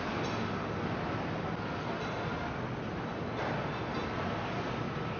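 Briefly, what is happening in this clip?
Truck assembly plant ambience: a steady din of line machinery with scattered clanks and knocks.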